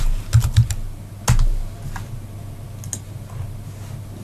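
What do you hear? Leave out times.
Typing on a computer keyboard, with mouse clicks: short, irregular runs of key clicks over a faint steady low hum.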